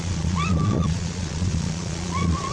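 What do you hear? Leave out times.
Macaque calls.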